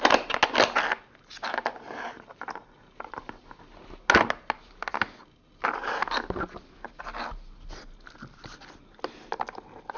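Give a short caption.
A dog nosing and pawing at a Nina Ottosson Dog Hide N' Slide plastic puzzle board. Its plastic pieces scrape, slide and clack, mixed with sniffing and chewing of treats.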